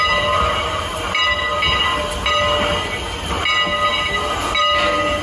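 Steam locomotive No. 89's bell ringing as the engine moves slowly: about eight strokes, roughly one a second, each a bright ringing tone that fades until the next stroke, over the low rumble of the locomotive.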